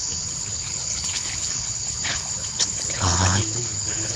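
Steady high-pitched insect drone with a few faint ticks. A short, low-pitched grunt-like voice comes a little over three seconds in.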